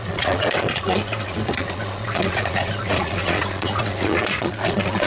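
Irregular clicks and knocks of plugs and leads being handled and pulled out of a portable energy logger, over a steady low hum.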